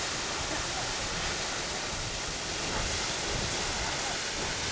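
Grand Geyser erupting: a steady rush of water and spray with no letup.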